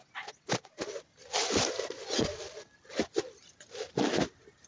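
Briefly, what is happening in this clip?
Footsteps in rubber boots tramping through grass and dry leaves, with rustling of brushed plants: a series of uneven steps and rustles.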